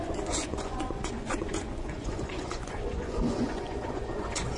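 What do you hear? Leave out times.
Close-up eating sounds: a man chewing a mouthful of rice with his mouth, with scattered wet clicks and smacks, over a faint steady hum.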